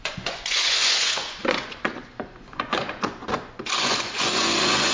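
Cordless electric ratchet running in two short bursts while driving a bolt on the engine, about a second in and again from about four seconds in, with several sharp clicks between them.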